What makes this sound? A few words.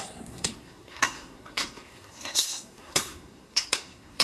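forging hammer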